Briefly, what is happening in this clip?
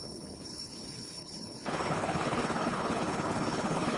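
Coast Guard MH-60T Jayhawk helicopter running on the ramp, its turbines and turning rotor making a continuous mechanical sound. The sound jumps in loudness and character several times, where the shots are cut together.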